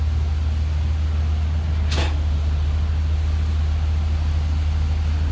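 Steady low engine drone of heavy concrete-pouring machinery, with a short hiss a little over one and a half seconds in.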